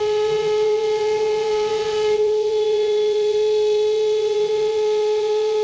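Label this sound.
loudspeaker tone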